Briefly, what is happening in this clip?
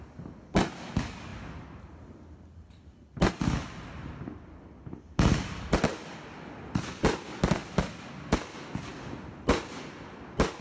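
Aerial fireworks bursting overhead. A few spaced bangs come first.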